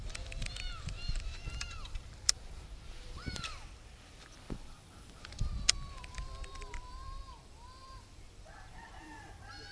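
Chickens calling and a rooster crowing, a series of short arched calls and a longer wavering crow, with a couple of sharp clicks in between.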